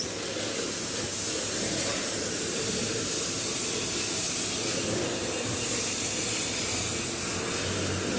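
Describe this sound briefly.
Steady workshop background noise: an even hiss with a faint low hum, and a couple of brief faint ticks.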